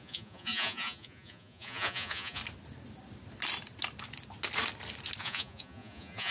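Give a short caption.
Cooked razor clam shells clattering into a stainless steel bowl as they are ladled out of a pan, with a metal ladle clinking and scraping; a run of irregular clicks and clinks.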